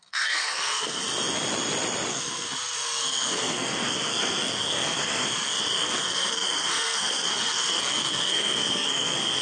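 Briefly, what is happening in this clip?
80-grit flap sanding wheel spun by a power tool, grinding rust off a steel hatchet head.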